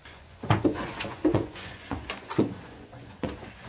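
Footsteps going down steep wooden spiral stairs: about six separate thuds on the treads, irregularly spaced.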